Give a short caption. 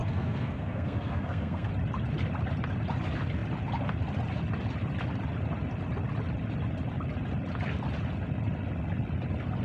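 Steady low rumble of wind and sea, even throughout, with a few faint clicks.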